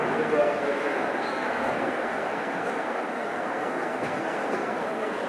대한민국 서울특별시 서초구 동작역 1번출구 - Dongjak Station, Gate No.1
Dongjak Station, Gate No.1, Subway bridge alongside a stream
동작역 1번출구, 동작대교
동작구, 서울, 대한민국, 18 September